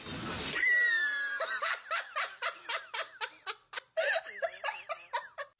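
A person laughing in a run of short bursts, about four a second, after a high drawn-out note about half a second in. Just before the end a louder drawn-out call cuts in.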